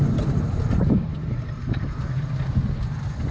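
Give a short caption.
Ride-on 7¼-inch gauge miniature railway locomotive running along the track, a steady low rumble with scattered clicks and knocks.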